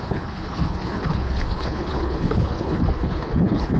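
Iron Horse Unity 3.2 mountain bike riding along: steady wind noise on the GoPro's microphone and tyre rumble, with a few faint light ticks. The ticks are typical of the front disc brake rubbing on one side, as it is misaligned.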